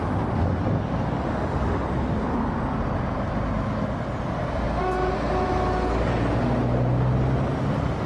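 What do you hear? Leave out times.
Lorries and cars passing in a steady stream of traffic, engines running with tyre noise.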